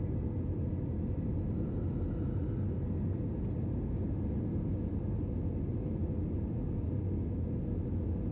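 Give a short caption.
Airbus A321-211 cabin noise in cruise: a steady, even low rumble of the engines and airflow, with a faint steady hum over it.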